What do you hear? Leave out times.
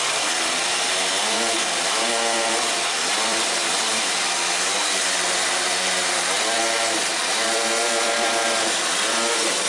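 Small two-stroke gas engine of a quarter-scale RC Chevy pickup, running loud and buzzing like a chainsaw.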